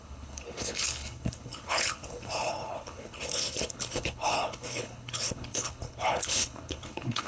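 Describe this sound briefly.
Close-up chewing and crunching of grilled beef large intestine (daechang), with irregular wet bites and crackles.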